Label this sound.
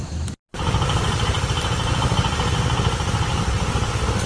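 engine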